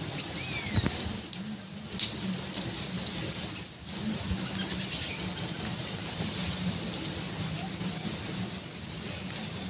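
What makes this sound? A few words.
insect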